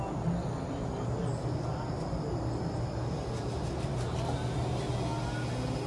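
A steady low hum from some machine or electrical source, with a few faint bird chirps.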